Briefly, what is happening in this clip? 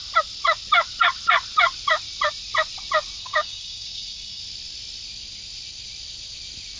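Wild turkey hens yelping: a few single notes.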